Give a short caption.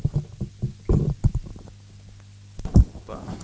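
Microphone handling noise: soft rustles and knocks.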